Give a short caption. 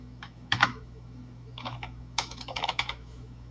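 Computer keyboard typing: scattered single keystrokes and a few short runs of keys.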